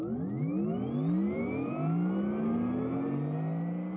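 A car accelerating, its engine note rising steadily and then levelling off, cut off sharply near the end.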